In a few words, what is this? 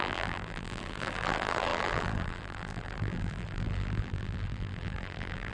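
skis on snow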